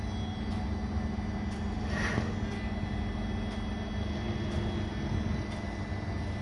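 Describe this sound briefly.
Hoefler EMZ 632 gear measuring machine running under power while its probe checks a gear's tooth flanks: a steady low rumble and hum with faint steady whines.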